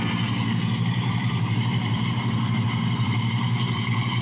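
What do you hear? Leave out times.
Rice combine harvester with its engine and threshing machinery running steadily.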